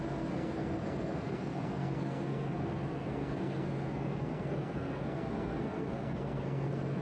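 Steady low mechanical hum and rumble, with a low steady tone that comes in about one and a half seconds in and holds until near the end.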